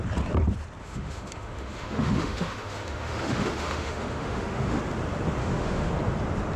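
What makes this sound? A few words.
wind noise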